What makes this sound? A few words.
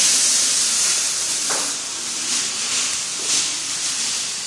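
air hiss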